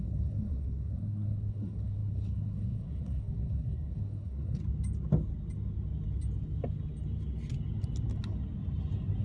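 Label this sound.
car engine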